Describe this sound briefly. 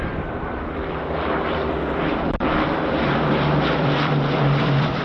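Avro Lancaster and two Spitfires passing in formation, the drone of their Rolls-Royce Merlin and Griffon piston engines and propellers.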